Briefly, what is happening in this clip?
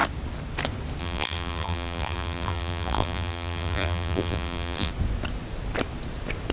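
Close-up chewing of a piece of chocolate, picked up by a wired earphone's inline microphone held at the mouth.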